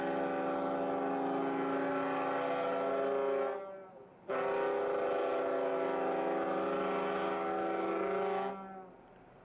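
Ship's horn of a Hurtigruten coastal ship sounding two long blasts, each about four seconds, with a short break between them; a deep chord of several notes. It is a greeting as two Hurtigruten ships pass. Wind and sea noise remain after the second blast ends.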